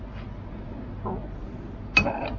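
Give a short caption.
Metal clanks of a crate hammer being worked in a cast-iron bench vise.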